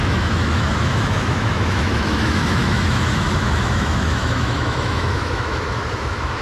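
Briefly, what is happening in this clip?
Freight train of railway tank cars rolling past close by.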